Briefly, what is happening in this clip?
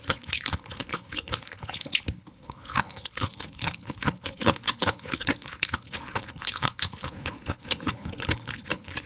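Close-miked chewing of sea anemone.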